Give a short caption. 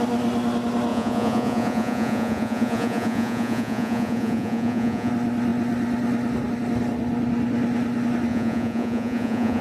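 Citroën AX rally car's engine revving.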